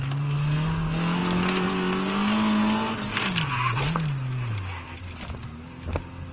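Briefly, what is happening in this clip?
Citroën Saxo VTS's 1.6-litre 16-valve four-cylinder engine heard from inside the cabin, driven hard through a slalom course: the revs climb and drop again and again through short bursts of acceleration, with tyres squealing in the turns.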